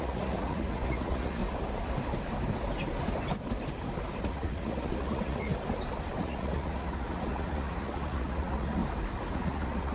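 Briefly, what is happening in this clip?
Diesel passenger train running along the track, heard from the driver's cab: a steady rumble of wheels and running gear, with a few faint clicks over the rail joints.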